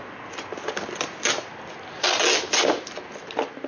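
Hard clear plastic display case being pried open by hand: a few sharp plastic clicks and scrapes, loudest in a cluster between two and three seconds in.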